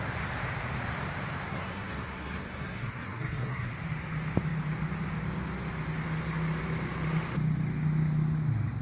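Road traffic: a steady wash of passing cars with engine hum. One vehicle is louder about eight seconds in, and its pitch drops as it goes by. A single click about halfway through.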